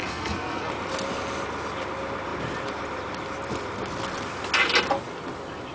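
Truck driving along a gravel forest road, its engine and tyres making a steady rumble, with a short loud burst of noise about five seconds in.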